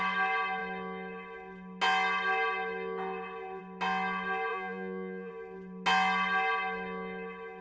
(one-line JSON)
{"title": "l'Église, Pl. de l'Église, Thérouanne, France - église de Therouanne (Pas-de-Calais) - clocher", "date": "2022-03-21 15:00:00", "description": "église de Therouanne (Pas-de-Calais) - clocher\n3 cloches - volées et tintements\ncloche 1 - la plus grave - volée automatisée", "latitude": "50.64", "longitude": "2.26", "altitude": "36", "timezone": "Europe/Paris"}